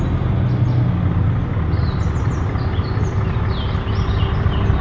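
Heavy truck engine running steadily with a deep rumble, birds chirping faintly in the background.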